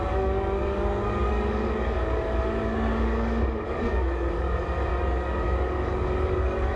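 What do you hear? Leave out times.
BMW Compact race car's engine heard from inside the stripped cabin at racing speed, with a heavy low drone under the engine tone.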